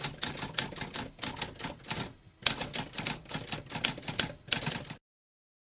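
Typewriter typing: a rapid run of key strikes with a brief pause midway, stopping about four and a half seconds in.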